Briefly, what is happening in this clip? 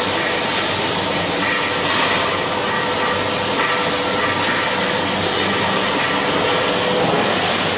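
Automatic CNC welding machine's arc crackling and spitting as it lays a weld, over a steady machine hum.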